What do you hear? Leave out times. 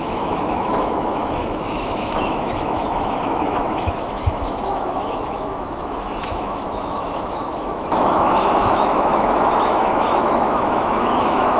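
Outdoor field ambience: a steady rushing haze that jumps in level a few times, with faint short bird calls over it.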